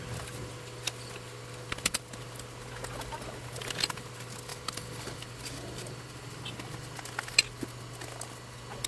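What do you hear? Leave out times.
Scattered light clicks, taps and scratches of hands and a thin metal tool handling an LCD TV panel and its frame.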